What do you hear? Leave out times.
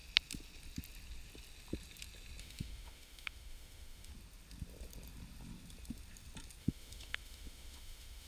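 Underwater sound through a camera's waterproof housing: a steady low rumble of moving water with scattered small clicks and knocks.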